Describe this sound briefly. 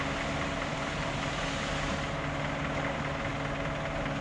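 Diesel engine of a Sumitomo asphalt paver running steadily with a constant hum, with a few sharp knocks from the hopper and conveyor as the hot mix is fed.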